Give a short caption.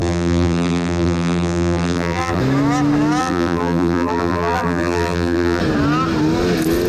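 Old Arctic Cat Phazer snowmobile's two-stroke engine revving up and down over and over as the throttle is worked.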